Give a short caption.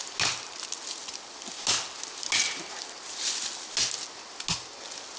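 A ParangXL machete chopping into a standing green tree trunk.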